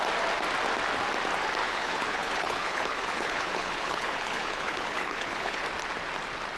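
Arena audience applauding after a figure skating program, a dense patter of clapping that swells at the start and slowly fades.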